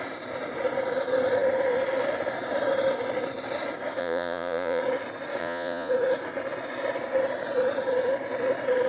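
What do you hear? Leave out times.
Hand gas torch burning steadily, a continuous hiss with a wavering rumble in it, as its flame heats the aluminum crankcase around a bearing bore so the bearing will go in more easily.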